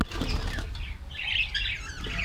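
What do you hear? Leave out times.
Budgerigars chirping in short, scattered calls.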